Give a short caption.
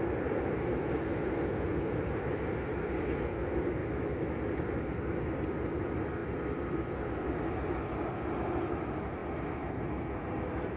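Steady drone of an airplane flying overhead, with a constant low rumble underneath and a few faint high chirps.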